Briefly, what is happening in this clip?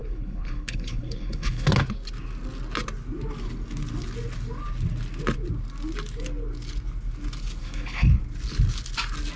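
Hands at close range snipping clear tape with scissors and pressing a ribbon bow down onto a board: crinkling and rustling with scattered sharp clicks.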